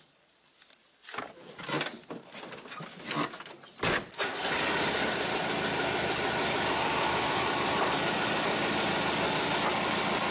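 1973 Volkswagen Beetle's air-cooled flat-four engine being started. A few knocks and clicks come first, then the engine catches about four seconds in and idles steadily until the sound cuts off suddenly near the end.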